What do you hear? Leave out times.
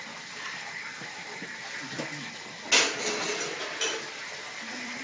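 A puppy and a ferret play-fighting: scuffling and small knocks.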